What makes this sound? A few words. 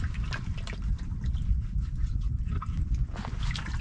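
water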